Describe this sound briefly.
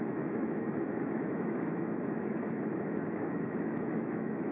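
Steady cabin noise of an Airbus A330 climbing after take-off, heard inside the cabin over the wing: the jet engines and the rush of air along the fuselage as one even, low rumble.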